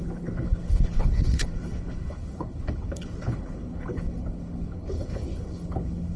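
Small fishing boat on the water: a steady low electric hum, fitting the bow-mounted trolling motor, over wind and water noise. A few low thumps come about half a second in, and there are a couple of sharp clicks.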